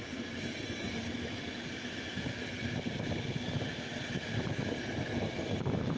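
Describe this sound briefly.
ÖBB Class 1116 Taurus electric locomotive pulling a Eurocity train away.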